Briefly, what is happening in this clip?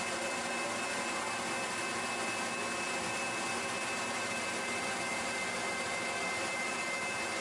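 Steady din of factory process machinery, electric motors and pumps running continuously, with a constant high whine over the running noise.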